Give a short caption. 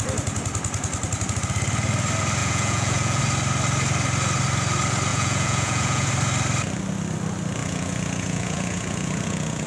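Garden tractor engine running steadily under load as it pulls a weight-transfer sled.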